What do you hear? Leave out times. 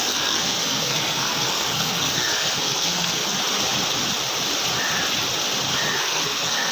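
Heavy monsoon rain pouring steadily, a dense even hiss with no let-up.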